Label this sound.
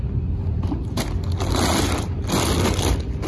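plastic bag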